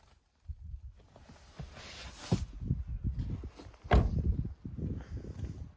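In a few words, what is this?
car door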